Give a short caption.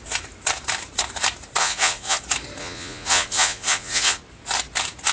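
Stickerless 3x3 speed cube being turned by hand: faint plastic clicks in quick, irregular runs as the layers are twisted.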